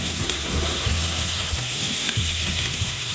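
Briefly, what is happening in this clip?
Diced ham sizzling and popping as it drops into hot oil in a cast iron skillet.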